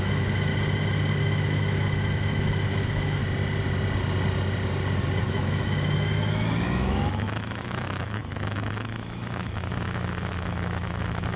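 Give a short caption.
Motorcycle engine running at a steady pitch while rolling slowly.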